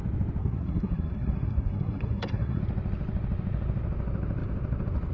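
Wind buffeting an action camera's microphone: a low, unbroken rumble, with a single sharp click about two seconds in.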